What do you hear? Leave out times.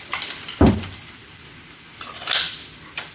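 Clicks and knocks of a 40mm airsoft grenade shell being handled and loaded into a handheld launcher.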